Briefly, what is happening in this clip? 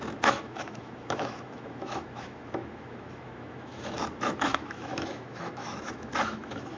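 Hand tools cutting wood: groups of short scraping, rasping strokes, with sharp clicks and knocks in between and no motor running.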